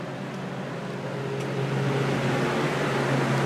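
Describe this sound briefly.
Walk-in refrigerator's cooling unit running.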